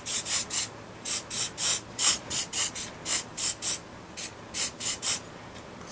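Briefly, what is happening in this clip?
Aerosol hairspray can sprayed in many short, quick spritzes over painted rust, laying the hairspray layer for chipping.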